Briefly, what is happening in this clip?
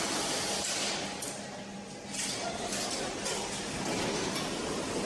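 Sliding doors of a Soviet-built Budapest Metro M3 train slamming shut.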